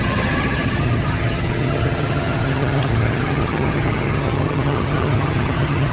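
Motor vehicle engine running, heard as a steady low rumble of road traffic that eases off gradually.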